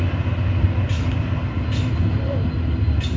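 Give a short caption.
Passenger train that has just passed close by, rumbling away down the track and fading steadily.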